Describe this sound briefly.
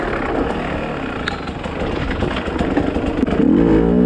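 Dirt bike engine under way, revving up and dropping back in repeated throttle bursts.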